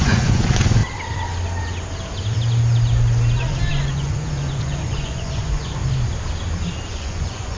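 Tropical village ambience: many birds chirping quickly, with chickens calling and a low drone that steps up in pitch midway. A low rumble stops abruptly about half a second in.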